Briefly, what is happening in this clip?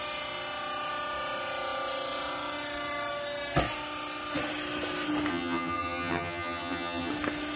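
Vertical hydraulic clothes baler's electric motor and hydraulic pump running with a steady hum while the press plate works in the baling chamber.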